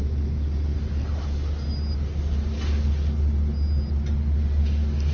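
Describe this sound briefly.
Steady low rumble of running machinery.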